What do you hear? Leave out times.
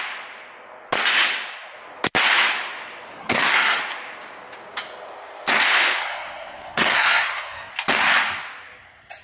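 Gunshots in an indoor shooting range.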